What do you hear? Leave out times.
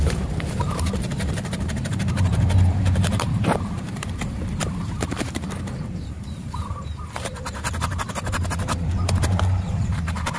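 Digging by hand with a small tool in wet soil around tree roots: scattered scrapes and sharp clicks.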